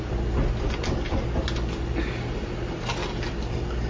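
A few short crinkles and rustles of a wrapper being peeled off a stick of butter, over a steady low hum.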